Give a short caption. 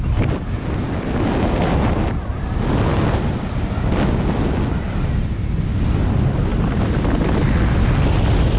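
Wind buffeting the microphone of a skydiver descending under an open parachute canopy.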